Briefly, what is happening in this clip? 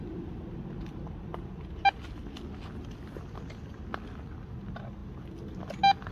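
TACKLIFE metal detector beeping.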